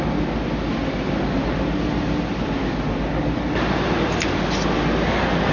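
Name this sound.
ferry engine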